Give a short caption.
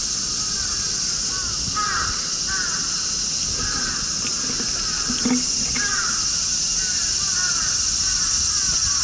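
Outdoor ambience: a steady high insect drone, with short, falling bird chirps repeating in runs throughout.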